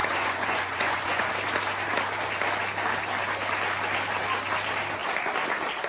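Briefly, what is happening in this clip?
An audience applauding.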